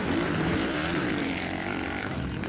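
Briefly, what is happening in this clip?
Motocross bike engine revving on the dirt track, its pitch rising and falling several times as the rider works the throttle and gears.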